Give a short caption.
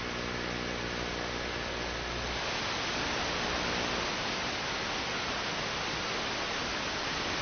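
Helicopter noise.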